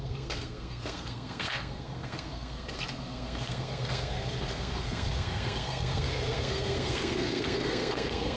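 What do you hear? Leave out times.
An aluminium storm door's latch and frame clunking and knocking as the door is opened.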